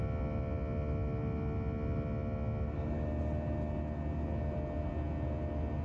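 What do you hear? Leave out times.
Boeing 737's CFM56-7B turbofan engine running in flight, heard from a cabin seat over the wing: a steady drone with a stack of high, level fan tones.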